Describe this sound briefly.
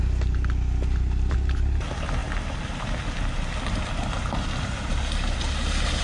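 A car driving slowly over a rutted, stony dirt track: a steady low engine rumble with stones and gravel clicking under the tyres.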